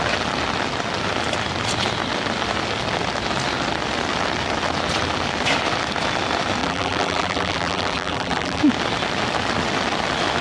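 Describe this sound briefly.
Heavy rain falling steadily, an even hiss with a few sharper drop taps.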